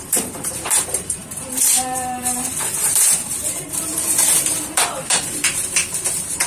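Metallic foil gift wrap crinkling and crackling in the hands as a small present is unwrapped, in irregular sharp crackles with the loudest a little under three and a half seconds in.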